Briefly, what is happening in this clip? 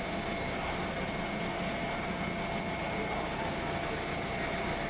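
A MARTA rapid-transit train standing at an underground platform, its on-board equipment giving a steady hum with several high, steady whines.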